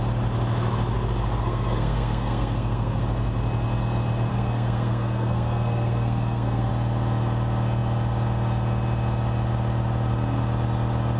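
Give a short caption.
Tow truck's diesel engine running steadily while its winch drags a semi tractor out of a ditch.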